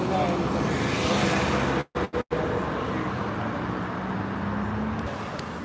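Street traffic noise with a steady vehicle engine hum. The sound cuts out completely three times in quick succession a little over one and a half seconds in.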